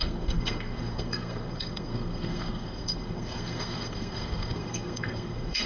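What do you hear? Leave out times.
Forks clicking and scraping against dinner plates: scattered light clicks.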